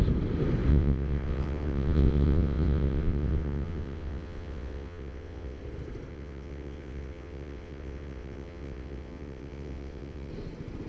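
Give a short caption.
Motorcycle riding with its engine running under heavy wind rumble on the bike-mounted camera's microphone.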